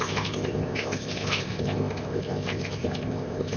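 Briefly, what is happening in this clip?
Electrolux LTC10 top-load washing machine agitating on its low water level: continuous sloshing and splashing of water and clothes around the agitator, over a steady motor hum.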